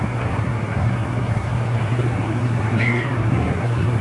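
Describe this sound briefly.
Steady low drone of a river boat's engine running.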